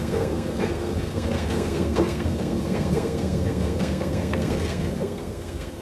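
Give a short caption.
Elevator car travelling, heard from inside the cab.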